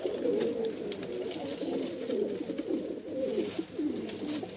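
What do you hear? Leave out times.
A flock of domestic pigeons cooing together, many overlapping warbling coos without a break.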